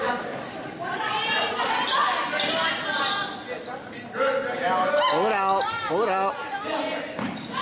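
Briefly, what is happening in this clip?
Basketball bouncing on a hardwood gym floor amid indistinct calls from players and spectators, echoing in a large gymnasium.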